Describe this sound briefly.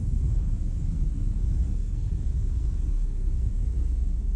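Strong wind buffeting the camera microphone: a loud, steady low rumble.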